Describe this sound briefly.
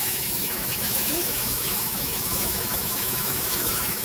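Kitchen faucet's pull-out sprayer running steadily, its water spraying onto a soapy dog's coat and splashing into the sink basin as the shampoo is rinsed out.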